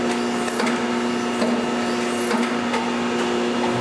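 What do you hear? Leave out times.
Van Dorn 400-ton hydraulic plastic injection molder running: a steady hum and whine with several held pitches from its hydraulic power unit, and a few sharp clicks as the machine cycles.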